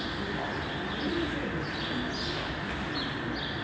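Small birds chirping: short, high, falling chirps repeating irregularly about once or twice a second over a steady background noise.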